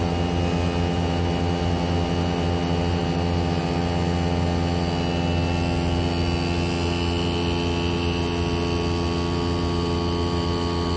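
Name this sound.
air compressor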